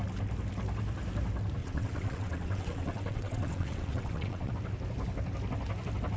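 A steady low engine rumble running without a break.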